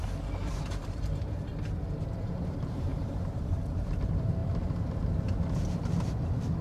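A car driving along a road: a steady low rumble of engine and tyres.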